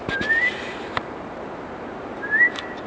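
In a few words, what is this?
whistling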